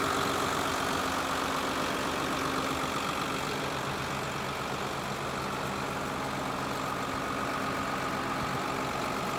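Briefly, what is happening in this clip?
2000 New Holland 8970 tractor's turbocharged diesel engine idling steadily.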